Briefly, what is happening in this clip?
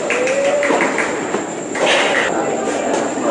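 Tennis racket strikes on the ball during a doubles rally.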